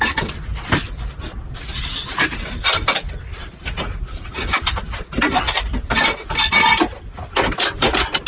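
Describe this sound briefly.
Wrenches and metal parts clinking and clattering irregularly as bolts are worked on at a tractor's front bolster, some knocks ringing briefly, over a low steady hum.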